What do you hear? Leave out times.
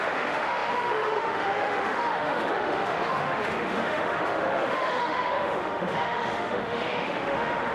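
Basketball game on a hardwood gym court: the ball bouncing on the floor under steady crowd noise and voices echoing through the hall.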